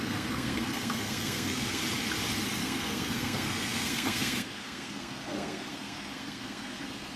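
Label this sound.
frying food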